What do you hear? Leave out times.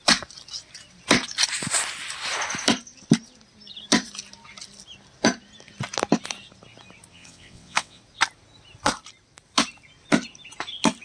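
Heavy curved chopping knife hacking a whole country chicken through bone into a wooden log chopping block.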